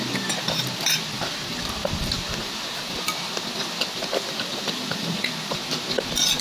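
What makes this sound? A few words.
cutlery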